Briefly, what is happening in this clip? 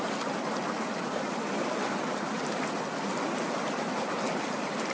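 Steady rush of river water along the hull of a moving boat.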